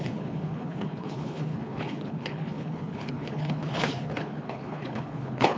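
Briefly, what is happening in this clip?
Plastic packaging and a cardboard box being handled: crinkling and rustling with scattered sharp crackles, over steady room noise.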